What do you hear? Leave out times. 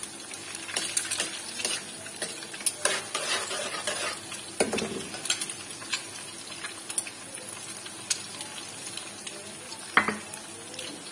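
Eggs frying in oil in a karahi, with a steady sizzle, while a metal slotted spoon scrapes and stirs them into small scrambled pieces, knocking against the pan now and then.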